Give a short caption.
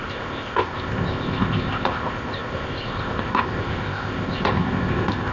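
Tennis rally.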